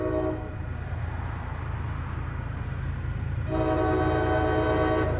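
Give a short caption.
Approaching diesel freight locomotive sounding its air horn in the long, long, short, long grade-crossing pattern, over a low engine rumble that grows louder as it nears.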